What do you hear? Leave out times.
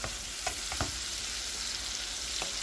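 Beef liver sautéing in oil in a frying pan, a steady sizzling hiss.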